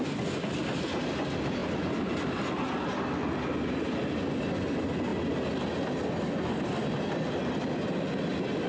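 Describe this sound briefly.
Norfolk Southern freight train passing close by: steady, loud noise of the cars' steel wheels rolling over the rails, with a regular clicking at the rail joints.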